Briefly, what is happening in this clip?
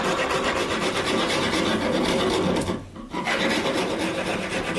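Small round file cutting the string groove into the horn-capped tip of a yew recurve bow, in quick back-and-forth rasping strokes. The filing runs in spells broken by short pauses.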